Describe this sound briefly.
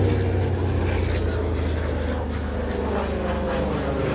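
Propeller-driven warplanes making a low flyby.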